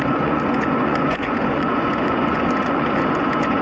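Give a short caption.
Wind rushing over the microphone and tyre noise on asphalt while descending a mountain road at about 35 km/h. It is a loud, steady rush with a thin steady whine running through it and a fine crackle on top.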